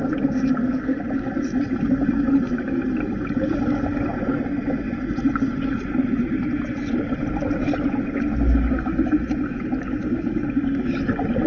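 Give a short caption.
Underwater wet arc welding heard through a diver's helmet.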